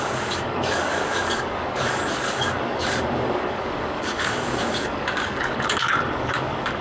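Rust-Oleum aerosol spray paint can spraying in a series of short hissing bursts with brief gaps, one burst about five and a half seconds in louder than the rest.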